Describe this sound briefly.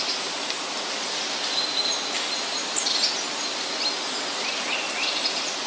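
A shallow forest stream running over rocks, a steady rush of water.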